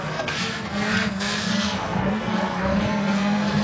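Engines of small autocross race cars (class up to 1500 cc) running hard on a dirt track, a steady engine drone that wavers slightly in pitch, with rasping noise from the cars on the loose surface.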